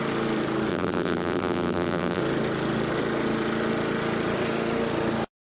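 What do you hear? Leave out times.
Briggs & Stratton single-cylinder walk-behind lawn mower engine running steadily while the mower is pushed onto the grass to cut.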